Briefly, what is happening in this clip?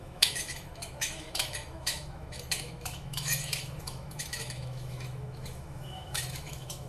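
Irregular small metallic clinks and clicks from a chrome-plated two-way angle stop cock being turned by hand onto a threaded, Teflon-taped wall fitting.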